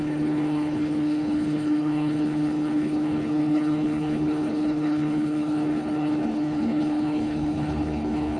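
PM25 CNC mill's carbide end mill roughing 4340 steel at about 4,700 RPM and roughly 40 inches a minute feed, a steady, loud, pitched whine with many overtones.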